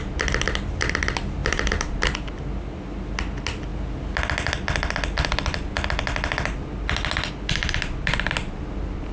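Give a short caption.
Mechanical keyboard typing: a Rexus Daxa M71 in a gasket-mounted acrylic-plate build with stock Aflion Shadow switches, modded stabilisers, Tai-Hao keycaps, a tape mod and case and plate foam. Fast runs of keystrokes are broken by short pauses.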